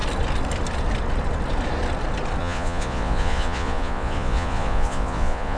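Riding noise from a hybrid bicycle on a paved path: wind rumbling on a clip-on microphone in a furry windscreen, tyre noise, and faint ticking from the bike, which is due for a tune-up and chain and derailleur adjustment.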